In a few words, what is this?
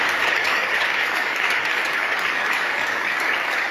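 applause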